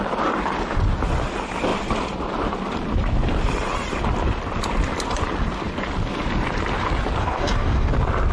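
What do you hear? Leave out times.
Mountain bike riding along a dirt trail: tyre and frame rattle over the ground, with wind buffeting the microphone in gusts.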